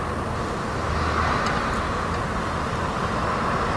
remscheid: johann-sebastian-bach-straße - the city, the country & me: on the rooftop
stormy night, mic on the rooftop
the city, the country & me: march 27, 2014
Remscheid, Germany